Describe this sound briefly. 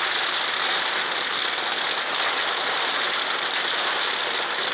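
Ground-level fireworks going off in a dense, unbroken barrage, the bangs so rapid that they merge into one steady, loud noise that swells and eases slightly.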